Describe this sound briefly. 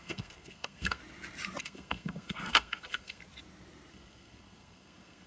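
Sharp plastic clicks and small rattles as a dishwasher sensor and its wire connector are worked loose and pulled out of the pump housing.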